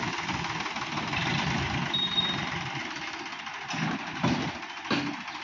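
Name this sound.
tractor engine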